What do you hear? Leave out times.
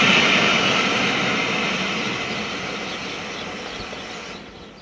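A steam-hauled passenger train passing at speed: the coaches' wheels running loudly over the rails, with the LMS Jubilee steam locomotive working hard and drawing away ahead.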